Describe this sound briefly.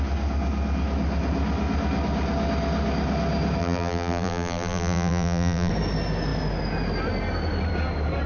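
Freight train rolling slowly.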